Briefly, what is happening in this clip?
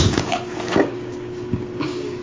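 Hands opening a cardboard trading-card box: separate scrapes and rustles of the lid and packaging.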